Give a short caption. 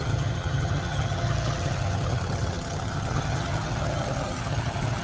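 Diesel farm tractor engines running under heavy load as they drag implements through sand: a continuous low drone whose pitch wavers up and down.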